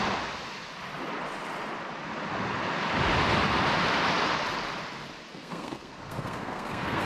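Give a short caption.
Sea of Azov surf.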